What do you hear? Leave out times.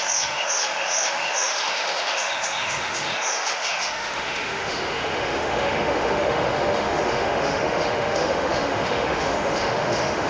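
Freight train wagons rolling away along the track, a steady rumble of wheels on rails.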